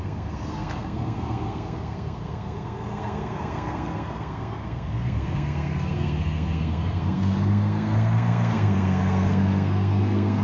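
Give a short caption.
Diesel city bus engine pulling away, its note building and shifting.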